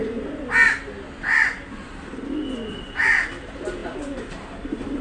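Pigeons cooing, low wavering coos, broken by four short higher-pitched bird calls that are the loudest sounds: three in quick succession at the start and one more about three seconds in.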